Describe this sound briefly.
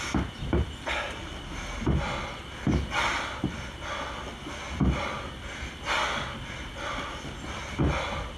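A man breathing hard with sharp, forceful exhales through a set of 24 kg kettlebell jerks.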